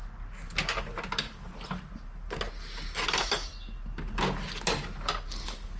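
Hand tools being handled: a series of short metal clinks and knocks, the loudest about three and four and a half seconds in, over a steady low hum.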